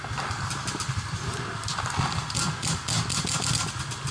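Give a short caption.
Paintball markers firing rapid strings of shots in several volleys.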